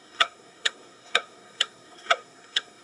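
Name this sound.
clock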